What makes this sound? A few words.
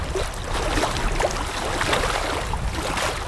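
drawing on paper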